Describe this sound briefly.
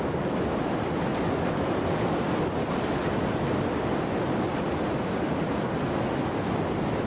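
Whitewater river rapids rushing.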